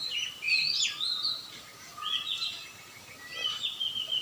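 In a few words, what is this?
frying food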